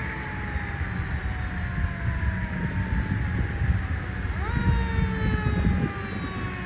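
Fire engine siren approaching from down the street, its pitch falling slowly, then winding up quickly about two-thirds of the way in and falling away again, over a low rumble.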